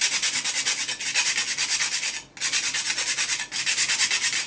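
A whole nutmeg being grated on a small handheld grater: fast, even scraping strokes, several a second, with a short break about two and a half seconds in and a few slower strokes at the end.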